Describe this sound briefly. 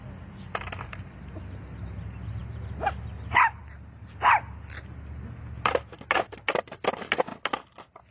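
A small dog barking, with a steady low rumble of skateboard wheels rolling on concrete underneath.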